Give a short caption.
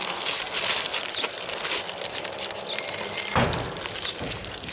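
Crinkling and rustling of shiny plastic ribbon being handled and tied onto a pole.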